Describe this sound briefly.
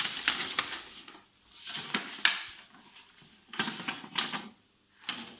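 Paper rustling and crinkling in a string of irregular bursts as a folded sheet is handled and pushed into the slot of a metal mailbox.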